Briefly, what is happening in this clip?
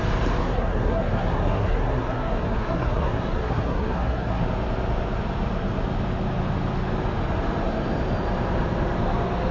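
Diesel engine of a Zoomlion 70-metre truck-mounted concrete pump running steadily, driving the hydraulics that unfold the boom: a constant low engine hum.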